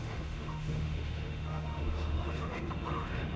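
Steady low drone under faint, garbled, overlapping voices that set in about one and a half seconds in.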